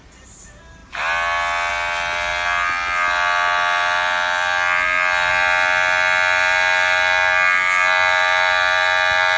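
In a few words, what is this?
hair clipper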